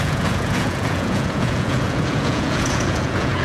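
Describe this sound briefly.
Small carnival roller coaster train running along its steel track: a steady rumble with a continuous run of rattling clacks from the wheels over the track.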